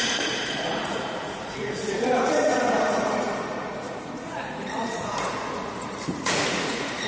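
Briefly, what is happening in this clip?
Badminton rackets striking a shuttlecock in a doubles rally.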